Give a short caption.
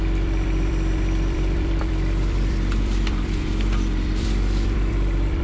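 A Bobcat E10 mini excavator's three-cylinder diesel runs steadily under digging load. Its bucket gives several sharp knocks and clanks as it cuts into the dirt and roots.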